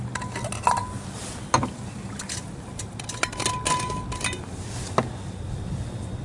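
Stanley steel vacuum bottle being opened: its steel cup twisted off and set down on a metal box lid, then the stopper unscrewed and set down, giving a string of small metallic clinks and taps. A thin squeak lasts about a second around three seconds in.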